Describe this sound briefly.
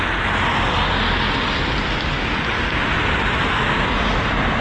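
Road traffic going by.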